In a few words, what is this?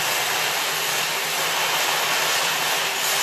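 MIG welder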